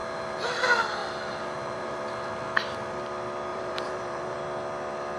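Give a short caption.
A steady hum with several held tones throughout.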